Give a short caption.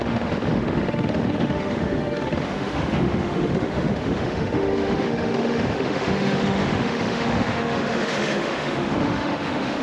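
Helicopter running close by: a dense rotor chop and engine noise at a steady level.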